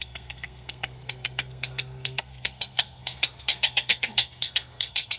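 Pipistrelle bat echolocation calls through a Magenta heterodyne bat detector: a run of dry clicks, sparse at first, then quickening to about ten a second and getting louder from about two and a half seconds in.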